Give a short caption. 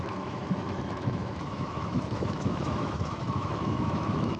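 Sur-Ron X electric dirt bike's motor whining under way.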